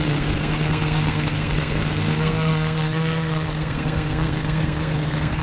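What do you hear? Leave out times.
LD Power MT4010 brushless motors spinning 13-inch carbon propellers on a GF 680 multirotor drone, heard from the on-board camera as a steady hum.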